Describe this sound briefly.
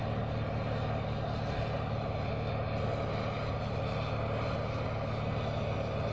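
John Deere 8R tractor's diesel engine running steadily under load as it pulls a tillage implement through the ground, a constant low drone.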